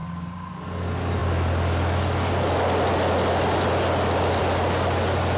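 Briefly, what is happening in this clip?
Engines of pistachio harvesting machinery running steadily, the sound changing abruptly several times as the footage cuts between machines. It is loudest.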